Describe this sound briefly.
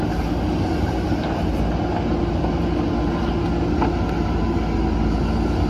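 JCB 3DX backhoe loader's diesel engine running steadily under hydraulic load while it swings and empties its bucket of soil into a dump truck.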